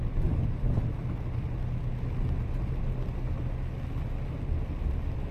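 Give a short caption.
Bus running on a wet road, heard from inside: a steady low engine drone with tyre and road noise.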